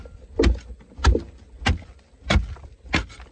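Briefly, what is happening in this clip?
A digging tool chopping into the packed red clay wall of a hand-dug tunnel.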